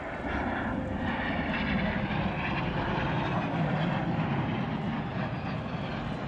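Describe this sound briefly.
Jet noise from Blue Impulse's Kawasaki T-4 jet trainers flying overhead, a steady rushing sound.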